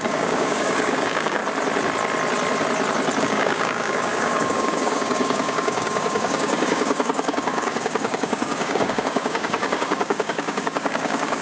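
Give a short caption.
Bell UH-1H Iroquois (Huey) helicopter hovering close overhead, loud and steady, with the fast beat of its two-blade main rotor and the running of its turbine, as it takes the weight of a power pole on a long sling line.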